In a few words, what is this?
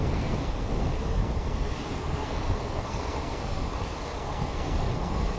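train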